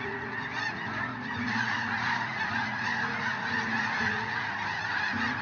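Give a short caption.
A huge mixed flock of snow geese and Ross's geese calling together.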